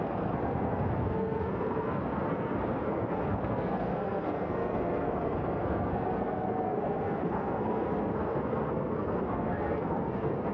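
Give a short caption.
Go-kart motor running hard, heard from the driver's seat, its pitch slowly rising and falling with the throttle through the corners.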